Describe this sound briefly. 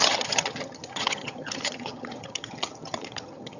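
A plastic bagged-salad bag crinkling and rustling in bouts as lettuce is shaken out onto a plate, with short clicks in between.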